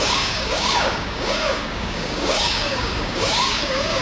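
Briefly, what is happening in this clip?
Cordless drill run in many short bursts, its motor whine rising and falling in pitch with each trigger pull, while drilling new holes.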